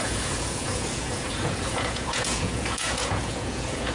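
Popcorn kernels popping in a hot pan: a few sharp, separate pops, one about two and a half seconds in and a pair near three seconds, over a low steady hiss.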